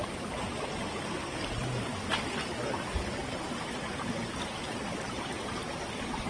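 Shallow rocky stream trickling steadily over stones, with one brief sharp tap about two seconds in.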